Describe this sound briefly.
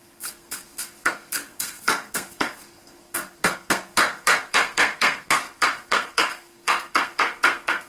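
Chef's knife chopping fresh dill on a plastic cutting board.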